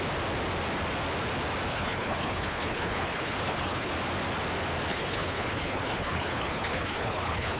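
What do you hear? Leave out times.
Loud, steady rush of air and propeller noise from a radio-controlled RV-4 model in flight, picked up by a small camera mounted on the model's wing. The sound is overloaded and does not change.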